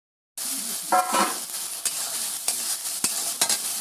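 Spice paste and chicken feet sizzling in a metal karai while a metal spatula stirs, with sharp clicks and scrapes of the spatula against the pan. The sound is cut dead for the first half second, and a short squeal comes about a second in.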